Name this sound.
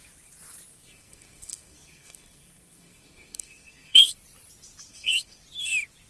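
parrot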